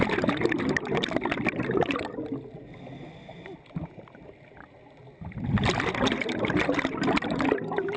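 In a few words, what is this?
scuba bubbles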